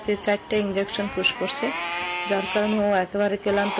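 Domestic cat yowling in distress while held down for an injection, with a long wavering cry in the middle.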